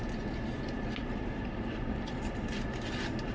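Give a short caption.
Steady hum of a parked car's engine running.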